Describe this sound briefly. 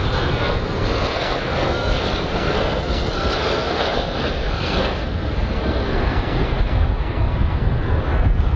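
Boeing 757 jet airliner passing on landing approach.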